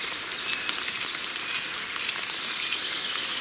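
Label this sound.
rain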